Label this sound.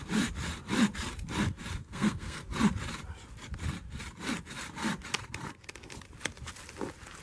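bow saw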